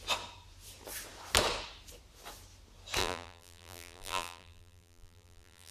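Sharp snaps and thuds of a karate kata performed barefoot: the gi cracking with fast techniques and feet landing on the hall floor. Four strong ones, the loudest about one and a half seconds in.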